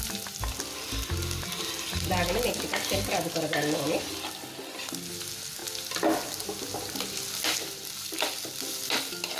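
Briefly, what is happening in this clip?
Onions, curry leaves, pandan leaves, green chilies and a cinnamon stick sizzling in hot oil in a clay pot.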